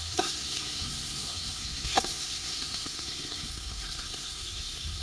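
Steady sizzling hiss from a hot pot as pieces of raw goat skin are dropped into it, with a few light knocks as pieces land, about twice near the start and once a couple of seconds in.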